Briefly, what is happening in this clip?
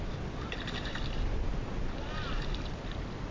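A hooked bass splashing at the surface beside a boat in three short bouts.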